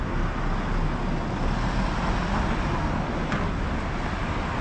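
Steady outdoor city street ambience: an even low rumble with a hiss over it, without clear single events.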